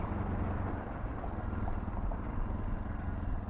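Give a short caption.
1996 Yamaha XT600E's single-cylinder four-stroke engine running as the motorcycle is ridden along, its pitch shifting a little with the throttle.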